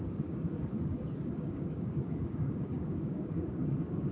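Steady cabin noise of a jet airliner in flight, heard from inside the cabin: an even, low rumble of engines and rushing air.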